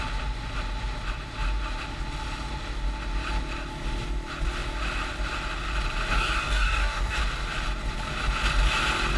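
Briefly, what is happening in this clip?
Wind rush and road noise on the camera microphone of a motorcycle at road speed, with its engine running underneath.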